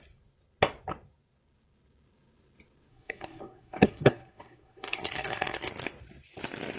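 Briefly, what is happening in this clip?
A tarot deck being shuffled by hand: scattered sharp snaps and taps of the cards.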